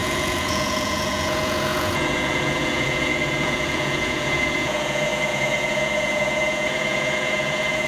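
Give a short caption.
A few light wooden taps and knocks as a small wooden box is handled on a workbench.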